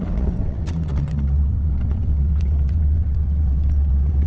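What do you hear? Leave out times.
Jeep Wrangler engine running under load, heard from inside the cabin, its pitch rising and falling several times as the throttle changes on the rough forest track. Rattles and knocks from the bouncing vehicle come through.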